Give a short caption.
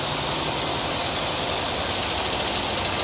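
Mammut VM7 single-needle lockstitch quilting machine running.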